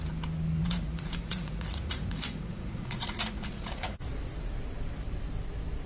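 Hard plastic toy belt buckle, the DX Desire Driver, handled and turned in the hands: a quick irregular run of light plastic clicks and taps that stops a little past halfway.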